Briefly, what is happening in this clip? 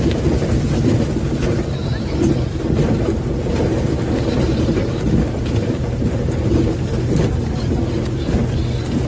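Vehicle engine running steadily with tyre and road rumble, heard from inside the cabin while driving over a rough dirt track, with occasional knocks from the bumps.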